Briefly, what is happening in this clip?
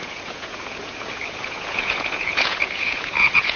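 Night swamp chorus of frogs croaking: a steady high trill underneath.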